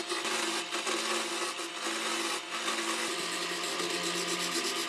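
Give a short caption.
Wood lathe spinning a long wooden spindle while a turning tool cuts along it: a steady scraping hiss of the tool on the spinning wood, over the lathe motor's hum, with a patter of small ticks.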